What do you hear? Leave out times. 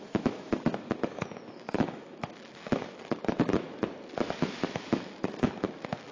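Aerial fireworks display.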